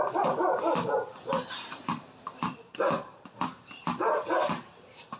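A dog barking and yipping in a run of short calls, about two a second, with sharp knocks among them from a football being kicked and bounced on a concrete floor.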